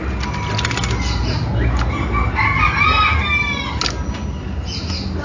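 Crested myna bathing in a plastic bowl of water, with short splashes as it dunks and flaps its wings. About one and a half seconds in, a rooster crows once, a call that rises and then falls over about a second and a half.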